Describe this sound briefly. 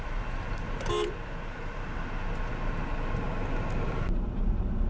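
Car driving on a gravel road, heard from inside the cabin.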